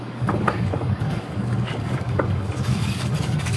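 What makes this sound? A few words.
tape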